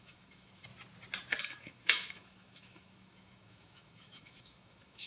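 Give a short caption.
Handling noise from a wooden-framed jaw harp being turned in the hands.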